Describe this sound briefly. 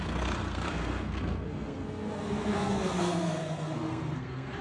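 GT3 race cars going by one after another, each engine note falling in pitch as the car passes, the level swelling and fading with every pass.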